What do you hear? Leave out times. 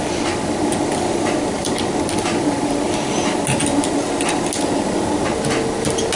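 Scattered light clicks and taps from hands handling and seating a replacement laptop LCD panel in its lid, over a faint steady hum.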